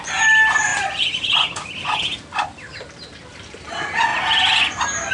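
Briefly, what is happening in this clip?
A brood of ducklings peeping.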